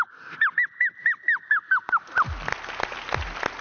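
A boy's mimicry into a microphone: a quick run of short whistle-like chirps, about four a second, each bending down in pitch at its end. About two seconds in they stop and the audience breaks into applause, with sharp claps standing out.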